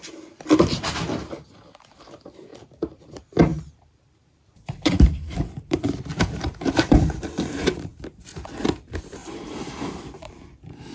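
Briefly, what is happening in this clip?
Kittens scrabbling at and pushing through a hole in a cardboard box: cardboard scraping and rustling in several bursts, broken by short silences.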